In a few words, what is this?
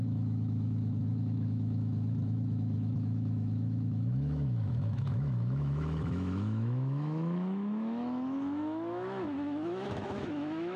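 car engine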